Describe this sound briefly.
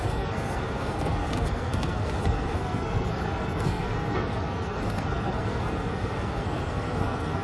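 Steady low rumble of a car running at idle, heard from inside the cabin.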